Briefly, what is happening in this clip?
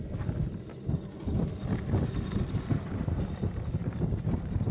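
Wind buffeting the microphone: a gusty low rumble that swells and dips.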